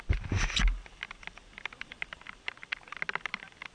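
A brief rumbling buffet on the helmet camera's microphone about half a second in, then scattered light ticks of raindrops hitting the camera.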